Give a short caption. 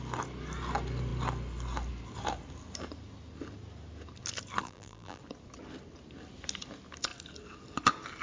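Grey nakumatt clay being bitten and chewed right at a lapel microphone: sharp, irregular crunches with softer chewing between them.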